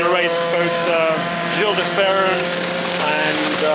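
Onboard sound of a CART Indy car's turbocharged Honda V8 running steadily at low pace-car speed, a constant engine tone.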